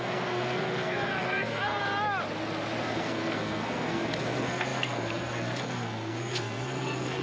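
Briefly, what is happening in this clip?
80-series Toyota Land Cruiser's straight-six engine revving up and down as it works over rough trail, its pitch rising and falling.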